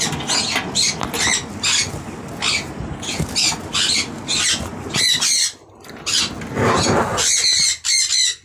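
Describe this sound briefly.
Caged pineapple green-cheeked conures squawking: short harsh calls, often in quick runs of several at a time, repeated throughout.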